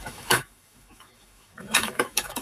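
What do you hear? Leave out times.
Small Phillips screwdriver working the tiny screws that hold the hard drive in an HP ZBook 17 G3 laptop, making irregular light clicks and ticks.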